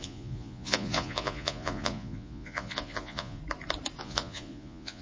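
Remote control buttons clicked repeatedly, about four or five quick presses a second in short runs with a brief pause midway, as a TV menu is stepped through.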